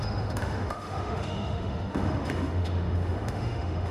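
Pickleball rally: paddles striking the hard plastic ball in a string of sharp pops, the loudest about two seconds in.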